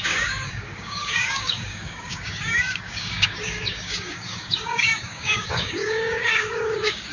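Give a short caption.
Young kittens mewing faintly and repeatedly, with small birds chirping throughout.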